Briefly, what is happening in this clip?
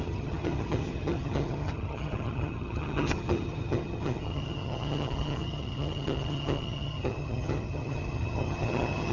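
R160 subway train pulling out of the station.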